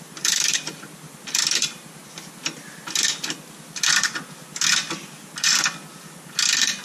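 Socket ratchet clicking in eight short bursts, about one a second, as it is swung back and forth to tighten the lower mounting bolt of a new rear shock absorber.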